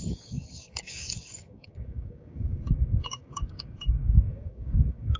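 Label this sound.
spray can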